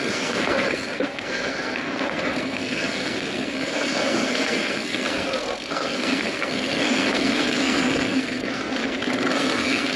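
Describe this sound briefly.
Mountain bike rolling fast down a dirt trail: steady knobby-tyre noise on packed dirt, with the bike rattling and a few sharp knocks as it goes over bumps and roots.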